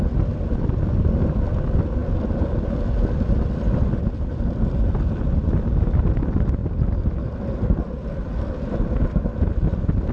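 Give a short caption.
Wind rushing over the microphone of a camera riding on a track bicycle at racing speed, with a steady hum from the bike's wheels on the wooden velodrome boards.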